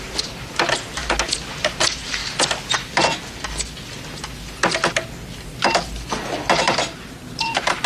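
Typing on a computer keyboard: short bursts of clicking keystrokes with pauses between them.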